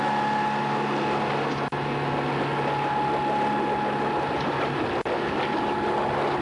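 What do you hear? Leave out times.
A 29 ft Paceship sailing yacht's engine running steadily under way: an even, low drone with a steady hum above it.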